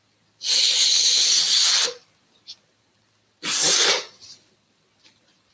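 Two forceful bursts of breath from a man. The first is a long hissy blast of about a second and a half, and the second is shorter, a couple of seconds later.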